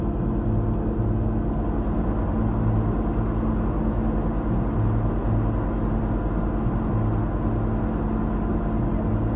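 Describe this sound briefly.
Semi-truck's diesel engine running steadily at crawling speed, heard from inside the cab as a low, even hum.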